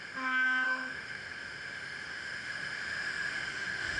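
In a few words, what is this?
ship horn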